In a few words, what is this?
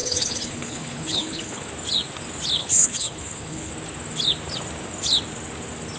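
sparrow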